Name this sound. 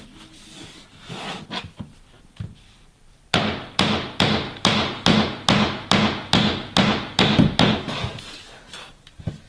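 mallet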